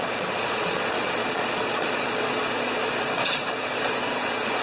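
A hand tool on the small quarter-inch bolts of a snowblower engine's recoil starter housing, giving a few faint clicks and one sharper metallic clink about three and a half seconds in, over a steady background hum.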